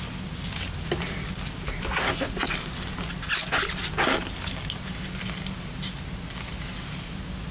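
Fragrance packaging being handled during unboxing: a run of soft rustles and small knocks for about three seconds, the sharpest a tap about three and a half seconds in.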